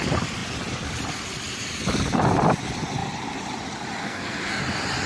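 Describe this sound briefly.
Gusty wind buffeting the microphone in uneven bursts, over the steady rush of a river in full flood.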